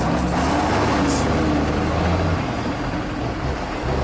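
Tatra 8x8 trial truck's diesel engine running as it crawls forward, its note rising and falling slightly with the throttle.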